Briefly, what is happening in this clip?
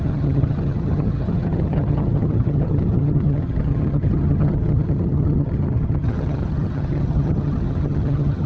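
Honda NC700X's parallel-twin engine running steadily on the move, mixed with heavy wind rumble on a bare, unshielded action-camera microphone.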